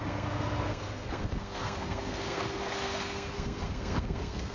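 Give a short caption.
Fishing canoe's engine running steadily under way, with water rushing past the hull and wind on the microphone.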